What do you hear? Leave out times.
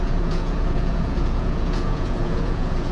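Steady hum inside the cab of an Echizen Railway MC6001 electric railcar standing at a station, its onboard equipment running.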